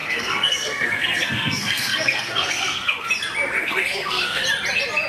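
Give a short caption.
White-rumped shamas singing without pause in a songbird contest, several birds overlapping in a dense stream of loud whistles, trills and chattering phrases.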